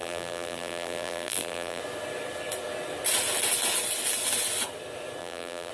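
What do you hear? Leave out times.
Stick arc welding on a steel tube frame.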